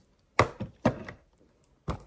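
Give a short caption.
Plastic storage boxes and organiser trays being taken out of a drawer and set down on a table: a series of separate knocks and clacks.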